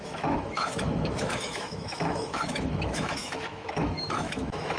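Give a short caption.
JH21 pneumatic power press punching steel hinge parts: a running series of sharp metal punch strokes over workshop machine noise.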